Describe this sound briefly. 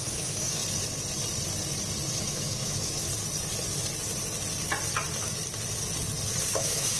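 Chopped onions frying in a nonstick pot with a steady sizzle, while a wooden spatula stirs them.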